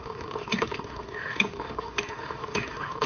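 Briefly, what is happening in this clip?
Metal spoon stirring and clinking against a ceramic mug, with many short clinks, as hot coffee runs into the mug from a Cuisinart single-serve coffee maker. A steady hum from the brewer runs underneath.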